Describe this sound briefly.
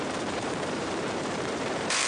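Helicopter door guns firing in flight: a dense, unbroken rattle of rapid fire through most of it.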